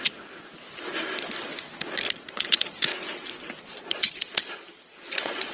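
Rustling with irregular sharp clicks and crackles, like gear and fabric being handled, with a brief near-silent pause about four and a half seconds in.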